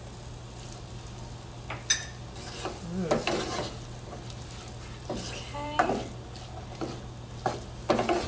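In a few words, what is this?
stirring food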